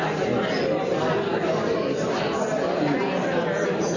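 Many overlapping conversations in a large room, a steady hubbub of people talking in pairs at the same time.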